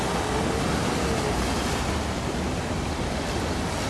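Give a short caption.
Waves washing against the shore, swelling louder now and then, with wind on the microphone and a steady low rumble underneath.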